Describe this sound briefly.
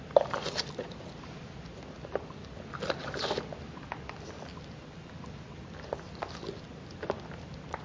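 A soft squishy toy shaped like a chocolate pastry, squeezed and kneaded in the hands.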